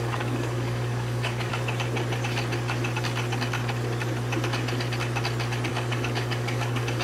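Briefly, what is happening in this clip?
Steady low mechanical hum with a dense stream of irregular light clicks and ticks over it.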